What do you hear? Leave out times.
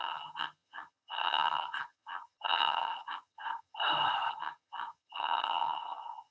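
A woman's quick, rhythmic breathing in and out through an open mouth as a quickened breathwork exercise, short breaths mixed with longer ones, coming one after another with brief silent gaps.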